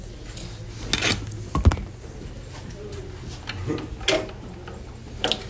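A few scattered clicks and knocks from hands handling parts and wiring inside an open machine cabinet, over a faint steady low hum.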